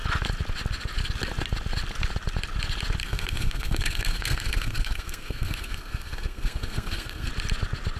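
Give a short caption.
Mountain bike riding fast down a rough dirt singletrack: wind buffeting the bike-mounted microphone and tyres rumbling over the ground, with the bike rattling and knocking sharply over bumps now and then.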